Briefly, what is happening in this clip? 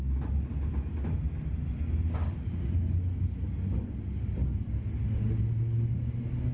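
EN71 electric multiple unit accelerating away from a station, heard from inside the passenger car. The running gear gives a steady low rumble, while the traction motors whine, rising steadily in pitch as the train gains speed.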